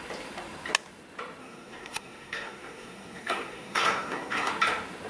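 Metal bolt being screwed into a new toilet seat: a few sharp clicks, then a stretch of scraping and rattling near the middle.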